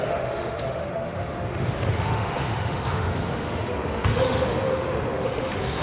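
Basketball game on a hardwood court in a large hall: the ball bouncing on the floor with dull thuds, mixed with short high sneaker squeaks and some shouting from players.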